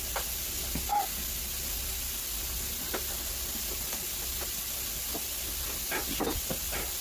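Steady background hiss with scattered light knocks, rustles and a short squeak, from rubber gloves being pulled on and a bucket being handled and set down on a wooden floor; a cluster of knocks comes about two-thirds of the way in.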